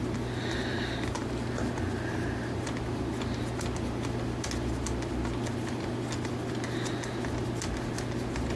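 Irregular light clicks and ticks of a small screwdriver turning a set screw out of a 3D-printed plastic prosthetic hand, over a steady low hum.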